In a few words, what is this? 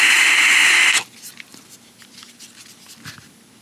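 vape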